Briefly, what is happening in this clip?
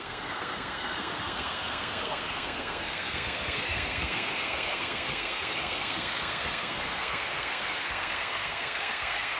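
Waterfall pouring down a rock face close by: a steady, dense rush of falling water.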